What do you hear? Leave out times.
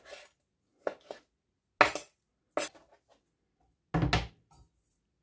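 Kitchen knife cutting pork loin into cubes on a plastic cutting board: irregular short strokes of the blade tapping the board, a few louder than the rest.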